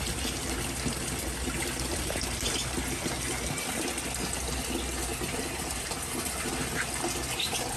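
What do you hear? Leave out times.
Steady rush of running water.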